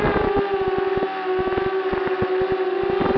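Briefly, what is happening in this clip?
Propeller engine of the small aircraft carrying the camera, running at a steady high drone that wavers only slightly in pitch, with wind buffeting the microphone in gusts.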